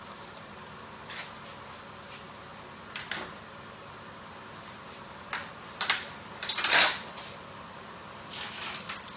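Metal clinks and a short rattle of hand tools and small steel engine parts being handled during work on a motorcycle engine's centrifugal oil filter. The clinks come singly a few seconds apart, with the loudest rattle about six and a half seconds in, over a faint steady hum.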